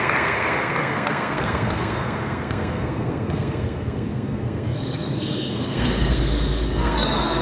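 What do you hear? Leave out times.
Basketball game sounds in an echoing gym.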